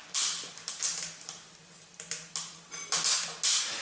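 Kindling sticks crackling and popping as they catch in the feed box of a Maya rocket stove: irregular sharp snaps, several a second, the loudest just after the start and again about three seconds in, over a faint low steady hum.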